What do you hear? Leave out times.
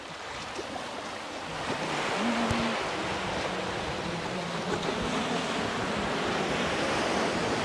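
Sea surf at high tide washing up the beach, the rush of water swelling and easing in three long surges.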